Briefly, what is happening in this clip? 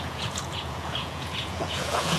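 Birds calling, ending in a fast run of short, evenly repeated high calls over a low steady rumble.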